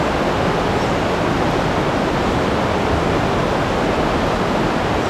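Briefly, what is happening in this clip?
Steady rushing of a shallow creek running over rocks and riffles.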